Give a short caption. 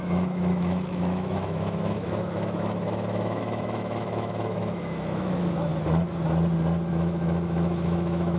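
John Deere pulling tractor's turbocharged engine at full throttle under the load of the sled, its pitch wavering.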